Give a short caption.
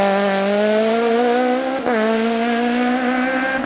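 Rally car engines revving hard through the gears, the pitch climbing under acceleration, dropping at each shift and falling away on braking into corners. The sound changes abruptly several times as one car gives way to another.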